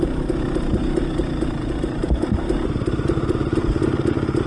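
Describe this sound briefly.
Dirt bike engine running on a rough, rocky trail, its pitch rising and falling with the throttle.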